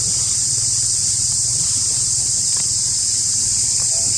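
A steady, high-pitched insect chorus buzzing without a break, with a low steady hum beneath it.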